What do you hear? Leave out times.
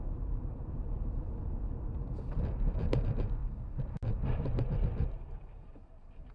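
Dashcam audio from inside moving vehicles.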